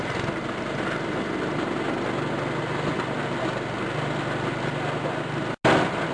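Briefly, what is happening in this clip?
Small petrol engine driving a rice-husk grinding mill, running steadily under load while husks are fed in and ground to fine bran.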